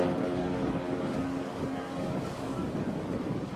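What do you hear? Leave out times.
Ship's horn sounding.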